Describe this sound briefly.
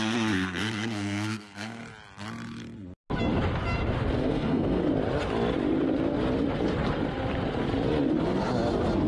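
Motocross dirt bike engine revving, its pitch rising and falling as the throttle is worked. After a sudden cut, another dirt bike engine runs hard under a steady rush of noise.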